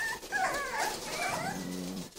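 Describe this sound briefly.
Several Jack Russell Terrier puppies whining and yipping with short high squeals that rise and fall, mixed with stretches of low growling.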